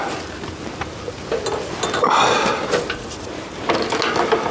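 Scattered light clicks and knocks of things being handled, with a short rustle about two seconds in and a sharper click near the end.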